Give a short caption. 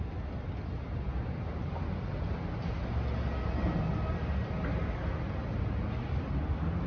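City street traffic: a steady low rumble of passing cars and buses.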